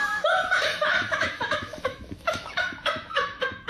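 A person laughing in a long run of short bursts, about four a second, loudest at the start and trailing off.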